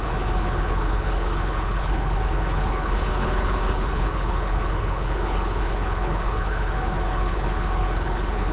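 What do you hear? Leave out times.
U650 tractor's diesel engine running steadily while pulling a plough, with a mechanical rattle of gears and metal parts over the engine drone.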